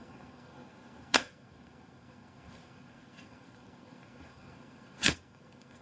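Two sharp clicks about four seconds apart, with a few faint ticks between, as a phone fitted with a prototype TOHKBD slide-out keyboard is handled; the second click comes as the keyboard slides open.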